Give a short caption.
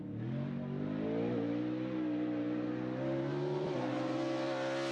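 Short course race truck's engine revving up and down again and again as the truck is driven hard, its pitch climbing and dropping with each throttle change.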